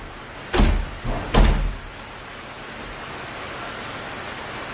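A wooden panel door being shut and its knob and latch worked: four thuds within about two seconds, then a steady hiss.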